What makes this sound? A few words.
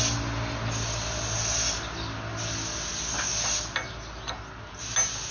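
metal parts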